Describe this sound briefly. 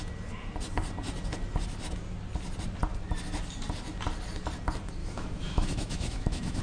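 Pencil writing on paper close to the microphone, in many short strokes with small taps throughout.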